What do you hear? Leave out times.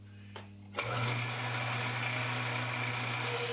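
Metal lathe running.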